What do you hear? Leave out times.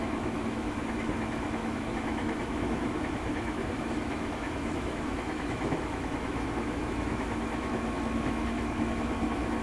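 JR East 205 series electric train running between stations.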